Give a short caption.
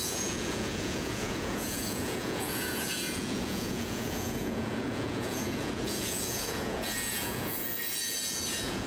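Freight train cars rolling on the rails, with a steady rumble and wheel squeal that comes and goes in high-pitched spells.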